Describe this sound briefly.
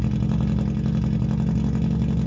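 Toyota 4A-GE twin-cam inline-four idling steadily just after a cold start, heard right at the open tailpipe of a straight-piped exhaust with the muffler deleted. A loud, even exhaust drone with no revving.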